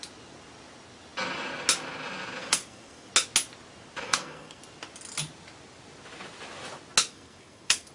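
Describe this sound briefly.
Hand ratchet clicking in short irregular runs of sharp clicks as cylinder head bolts are run down on a V6 engine block.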